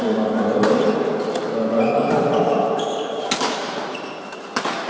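Badminton racket strokes: sharp hits on the shuttlecock during a doubles rally, three clear ones about a second, three and a half seconds and five seconds in, each echoing in a large sports hall.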